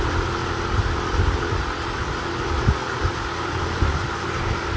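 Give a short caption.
A steady mechanical hum with a faint held tone runs throughout, under uneven low rumbling.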